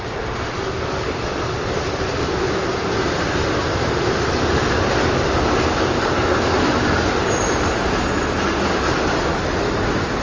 El Raval, Barcelone, Espagne - Joaquin Costa
Recording of joaquin costa noises - Sony recorder
Barcelona, Spain, 25 March 2014, 20:00